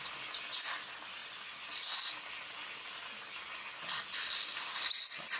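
Dental suction tip sucking water and saliva from the patient's mouth in about four short bursts over a steady hiss.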